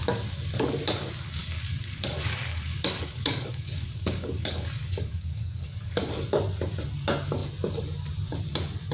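A spatula stirring in a hot frying pan, clicking and scraping against the metal in an irregular rhythm, over a light sizzle after a splash of water has gone into the pan.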